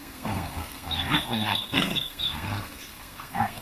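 Dog play-growling in several short, low bursts while wrestling over a toy, with a quick run of faint high peeps near the middle.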